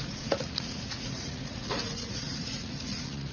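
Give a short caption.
Steady crackling hiss with scattered faint clicks.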